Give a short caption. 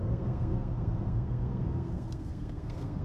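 2010 Lexus IS-F's 5.0-litre V8 heard from inside the cabin on a fast track lap, revving up hard several times and falling back between.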